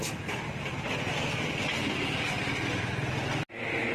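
A motor vehicle engine running steadily in street noise, with a few short clicks.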